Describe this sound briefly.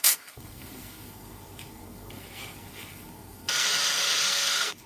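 Small clicks and taps of tools and parts being handled on a CNC router, with a low hum under them.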